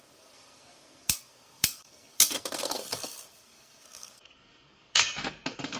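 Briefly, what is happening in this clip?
Two Beyblade Burst tops, Divine Belial and Ultimate Valkyrie, spinning in a clear plastic stadium: spells of rapid clattering as they clash and skid, with quieter stretches of spinning between.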